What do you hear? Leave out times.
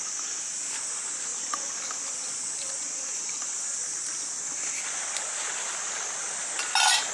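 Steady high-pitched drone of jungle insects.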